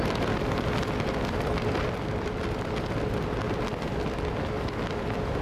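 Steady wind rushing over the microphone on the open deck of a moving cruise ship, with a faint steady hum underneath. The sound breaks off for an instant right at the start.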